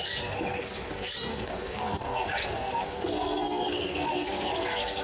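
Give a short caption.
Many wild birds chirping and calling.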